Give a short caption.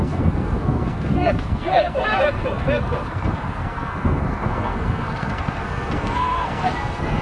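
Scattered voices calling out across an open football pitch, mixed with wind rumbling on the microphone.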